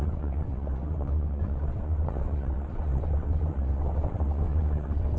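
A vehicle driving along a dirt track, a steady heavy low rumble of engine and road noise. Near the end there is a sharp click and the rumble suddenly drops away.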